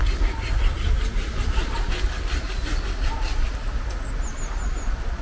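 Steady footsteps on a cobblestone path, with a low wind rumble on the microphone. A small bird chirps faintly a few times a little past the middle.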